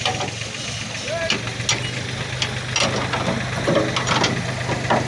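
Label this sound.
engine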